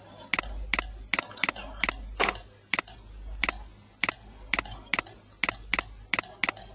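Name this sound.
computer mouse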